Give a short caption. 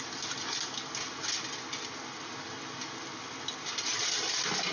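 Soy sauce and sugar glaze bubbling and sizzling in a wok around small gobies as it reduces and thickens, stirred with a wooden spatula. Light clicks and scrapes of the spatula on the pan.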